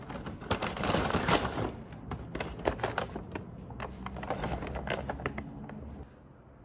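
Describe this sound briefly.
Brown kraft paper bags and a paper box rustling and crinkling as they are handled and unpacked.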